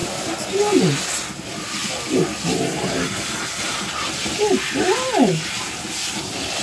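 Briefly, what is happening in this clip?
Warm shampoo water spraying from a dog-grooming bath's handheld nozzle into a dog's wet coat: a steady hiss of spray, with a few light knocks.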